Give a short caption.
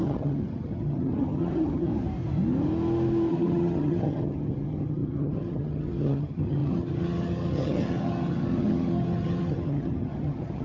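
Racing jet boat's engine running hard, its pitch sweeping up and down again and again as the throttle is worked through rapids.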